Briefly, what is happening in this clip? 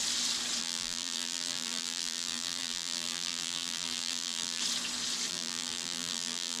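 Floured chunks of burbot deep-frying in hot oil in a cast-iron skillet.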